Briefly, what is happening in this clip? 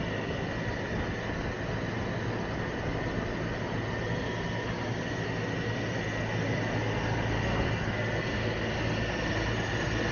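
Wheel repair lathe running with a steady mechanical noise.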